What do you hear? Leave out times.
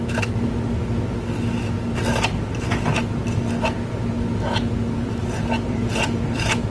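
Metal palette knife spreading and scraping modeling paste across a plastic stencil: faint, irregular scrapes and light taps, over a steady low hum.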